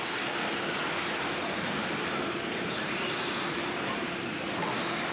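Radio-controlled 2WD short course trucks racing on an indoor dirt track: motors whining in rising and falling sweeps as they accelerate and brake, over a steady noise of tyres on dirt.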